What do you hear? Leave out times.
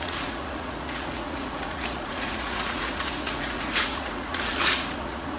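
Scattered sharp clicks and short rustling hisses.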